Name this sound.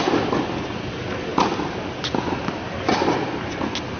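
tennis ball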